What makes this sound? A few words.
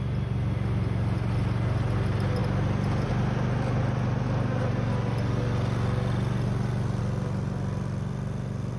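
lawn mower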